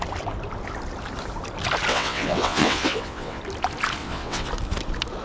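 Water splashing and dripping close by as a hooked brook trout is landed, with a louder burst of splashing for about a second midway and scattered sharp drips and plops around it.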